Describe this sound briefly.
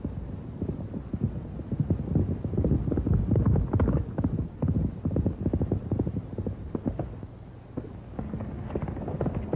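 Horses galloping on a dirt trail, hoofbeats in a fast, dense clatter, on a thin-sounding 1930s film soundtrack.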